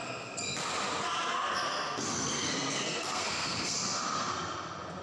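Badminton doubles rally: several sharp racket strikes on the shuttlecock and the players' quick footwork on the court, with voices of onlookers.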